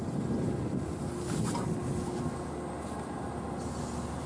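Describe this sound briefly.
NJ Transit ALP-45DP locomotive running on its diesel engines as it approaches, hauling Multilevel coaches: a steady low rumble that grows slowly louder.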